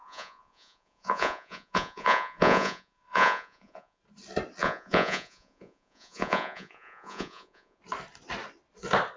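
Knife chopping an onion on a plastic cutting board: irregular sharp strikes, some in quick runs of two or three, with short pauses between.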